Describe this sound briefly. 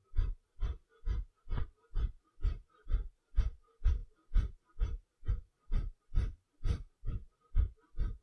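A woman doing Kapalabhati breathing.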